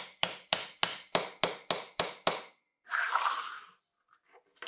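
A hammer tapping a steel pin into a wooden knife-handle scale: about eleven sharp, even blows, roughly three a second, for about three seconds. A brief scraping sound and a few light knocks follow.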